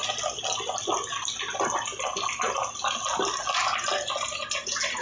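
Catfish fillets deep-frying in a pot of hot oil, sizzling with many small crackling pops.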